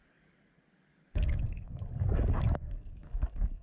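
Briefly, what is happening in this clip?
Sea water splashing and gurgling around an action camera as it goes into the water and back out.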